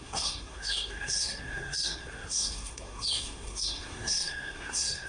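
Close-up chewing of a crisp toasted sandwich: a steady rhythm of short crunchy mouth sounds, about two to three a second. A faint thin steady whistle sounds twice behind it, each lasting about two seconds.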